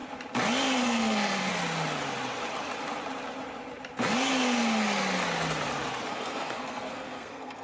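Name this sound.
food processor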